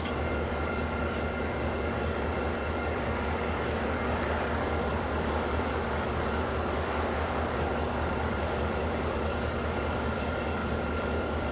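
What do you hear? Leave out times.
Diesel locomotive engine running steadily as the locomotive moves slowly up to the passenger car to couple.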